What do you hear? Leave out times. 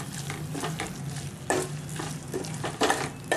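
Steel ladle stirring mint leaves, onion and tomato frying in a stainless steel pot, the ladle scraping and knocking against the pot in irregular strokes over a steady frying noise.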